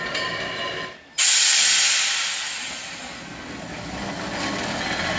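Manx Electric Railway tramcar and trailer running over curved track, with thin steady squeal tones from the wheels. After a sudden break about one and a half seconds in, a loud hiss fades away and the low rumble of Car 2 and its trailer approaching on the rails grows louder.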